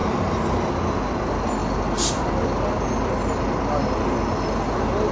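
Scania K250UB city bus running steadily with continuous engine and road rumble, and a short hiss of released compressed air about two seconds in.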